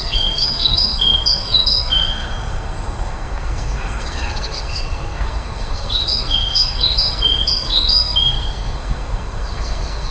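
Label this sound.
songbird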